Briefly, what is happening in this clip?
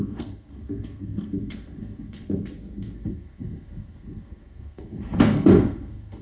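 Small metallic clicks and rattles of a hand tool on the wing bolts under a car's trunk lid.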